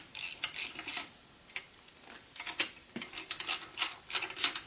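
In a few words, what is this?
ratchet wrench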